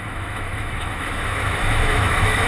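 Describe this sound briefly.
Airflow rushing and buffeting over a GoPro HD Hero mounted on a ParkZone Radian RC glider in flight.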